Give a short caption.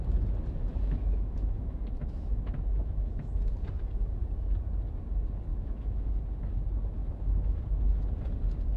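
Toyota vehicle driving on a gravel forest road, heard from inside the cab: a steady low rumble of engine and tyres on the unpaved surface, with a few faint ticks now and then.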